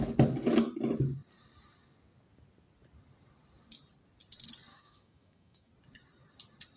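Hands gripping and turning a lens on a Zorki-4 rangefinder, then short sharp metallic clicks and ticks from about halfway in as the lens is unscrewed from the camera's M39 screw mount.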